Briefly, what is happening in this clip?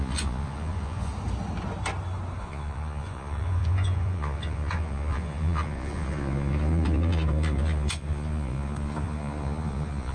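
Scattered sharp metallic clicks and taps as a step and hex bolts are fitted onto a steel trailer step tube, over a steady low rumble that swells and fades.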